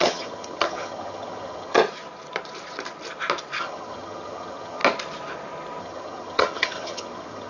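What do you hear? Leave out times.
Metal spoon stirring a thick mix of white glue and liquid foundation in a bowl, clicking against the sides.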